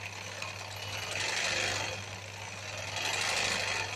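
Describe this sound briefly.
Belt-driven sewing machine stitching hand-guided hoop embroidery.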